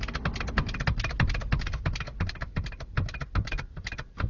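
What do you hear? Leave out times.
Rapid, faint metallic clicking and rattling from a restored 2-ton hydraulic trolley jack as it is handled and worked by hand.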